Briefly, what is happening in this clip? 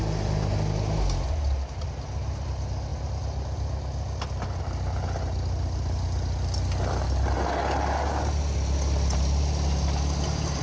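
Farmall 230 tractor's four-cylinder gasoline engine running steadily under way.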